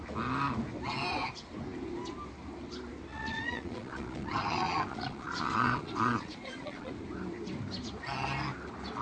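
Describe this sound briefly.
Egyptian geese and ducks calling: repeated honks, some in quick runs, with short gaps between.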